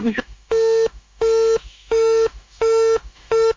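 Telephone busy tone on a phone-in line: one steady pitch beeping in short, even pulses, five of them about three every two seconds, after a moment of speech.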